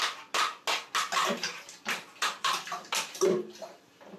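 A hard plastic ice-stick tray being struck repeatedly with a tool to knock frozen ice sticks out into a plastic bucket: about a dozen sharp knocks, roughly three a second, stopping about three and a half seconds in.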